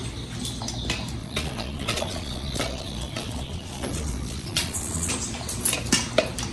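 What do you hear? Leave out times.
Hanging metal chains and plastic cups of a puppy play frame being jostled by puppies: scattered light clinks, knocks and rattles.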